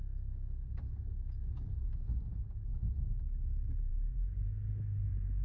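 A four-wheel-drive vehicle's engine drones low, heard from inside the cabin as it crawls over a rough dirt track, with a few sharp knocks and rattles from the body over bumps. The engine note settles into a steadier hum about three-quarters of the way through.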